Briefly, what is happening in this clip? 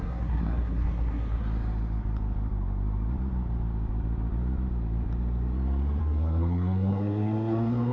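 Benelli 600i's inline-four engine running as the motorcycle rides along, its note mostly steady.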